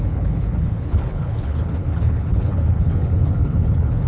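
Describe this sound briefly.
Inside a moving bus: a steady low rumble of engine and road noise.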